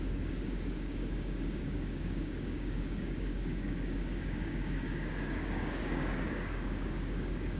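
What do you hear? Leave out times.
Steady low rumble of street traffic.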